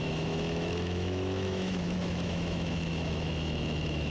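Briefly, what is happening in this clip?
BMW HP2 Sport's 1170 cc boxer-twin engine, ridden hard through a series of bends. Its pitch climbs and drops again and again as the rider accelerates out of the corners, changes gear and rolls off.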